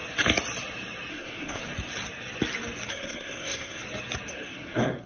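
Rustling and crinkling of a paper card wrapper and a plastic card holder being handled, with short louder crackles at the start, about half a second in and again near the end.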